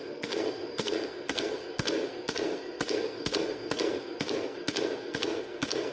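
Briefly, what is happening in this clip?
Brownells BRN-Proto AR-15 replica rifle firing 5.56 mm M193 ball semi-automatically.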